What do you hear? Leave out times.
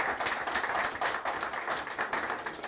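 Audience applauding.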